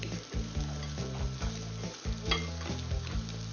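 A metal fork crushing boiled potatoes in a stainless pan of hot olive oil: the fork scrapes and clicks against the pan bottom while the oil sizzles.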